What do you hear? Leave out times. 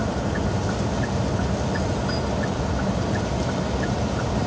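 Kia K9 running at idle.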